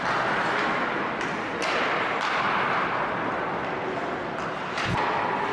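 Live ice hockey play: a steady hiss of skate blades on the ice, broken a few times by sharp clacks of sticks and puck, one of them with a dull thud.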